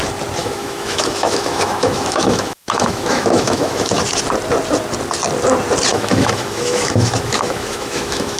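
Handling noise from a tie-down strap being pulled tight over a canoe hull: scattered clicks, taps and rustles of webbing and buckle against the boat and car roof, with a faint steady hum underneath.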